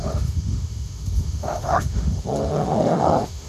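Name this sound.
dog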